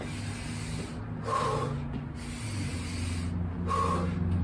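A man breathing hard and loudly, three heavy exhales about two seconds apart, winded mid-way through a long set of burpees.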